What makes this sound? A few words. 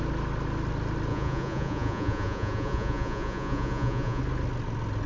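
tractor engine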